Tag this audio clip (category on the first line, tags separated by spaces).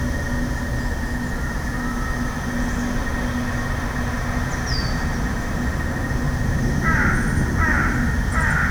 Soundscapes > Nature
artistic-intervention soundscape modified-soundscape alice-holt-forest data-to-sound Dendrophone phenological-recording raspberry-pi nature field-recording weather-data sound-installation natural-soundscape